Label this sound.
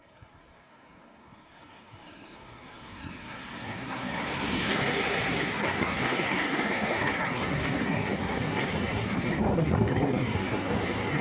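freight train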